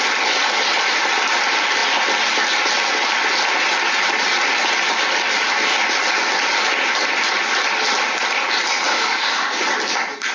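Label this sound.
applause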